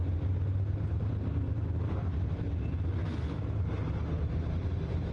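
A pack of dirt late model race cars racing on a clay oval, their crate V8 engines giving a loud, steady drone.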